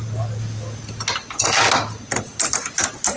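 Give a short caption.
Door hardware being worked: sharp metal clicks as a doorknob is turned.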